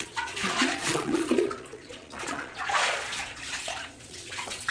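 Water sloshing and splashing in a brick-lined well shaft, rising and falling in several irregular surges.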